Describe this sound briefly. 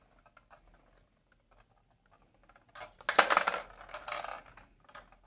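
Hollow plastic balls rolling and rattling across a tilted stainless steel tray.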